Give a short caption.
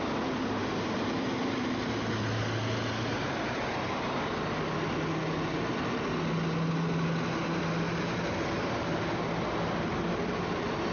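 Heavy trucks and escort vehicles passing on a rain-wet road.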